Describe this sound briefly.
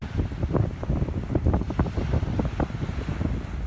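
Wind buffeting the microphone loudly, with waves breaking on the shore beneath it.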